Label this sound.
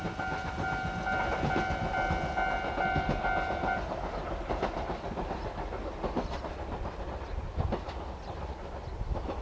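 crossing bell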